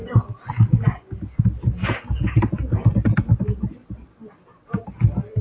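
Computer keyboard typing: a run of quick key clicks, with a short pause about four and a half seconds in.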